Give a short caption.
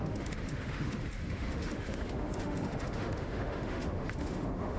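Mountain bike riding fast down a dry dirt trail: wind buffeting the microphone over tyre noise on loose dirt and gravel, with steady rattling and knocking from the bike over bumps.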